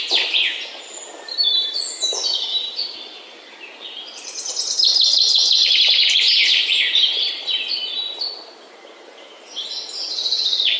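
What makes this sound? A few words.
bird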